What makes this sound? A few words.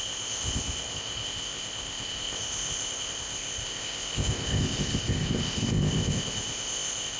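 crickets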